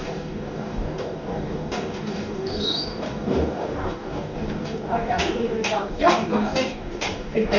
Riemst, Belgium - t Smullertje chip shop
Into the 't Smullertje chip chop, waiting for our meal. "Fritkot" or "frituur" are very popular in Belgium, it's places where you can eat some Belgian fries, and it's so delicious ! In this place, people are speaking dutch.